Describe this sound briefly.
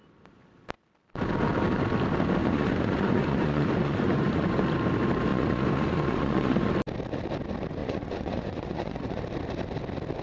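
Wind rushing over a helmet-mounted camera on a Yamaha FJR1300 motorcycle at road speed, mixed with road and engine noise.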